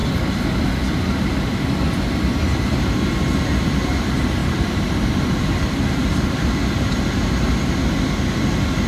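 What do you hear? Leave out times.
Steady cabin noise of a Boeing 737-900 in flight, heard from inside the cabin. A constant low rush of airflow and engine sound, with a couple of faint steady tones above it.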